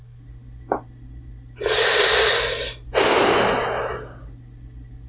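A man's two long, heavy breaths, each about a second, a deep frustrated sigh, after a faint click about half a second in.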